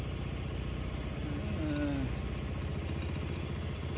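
Mokai motorized kayak's small engine idling steadily, an even low drone.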